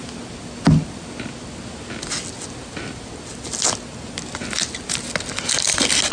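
A few faint clicks and rustles of handling, then near the end a loud burst of crinkling and tearing as the wax paper wrapper of a 1989 Donruss baseball card pack is torn open.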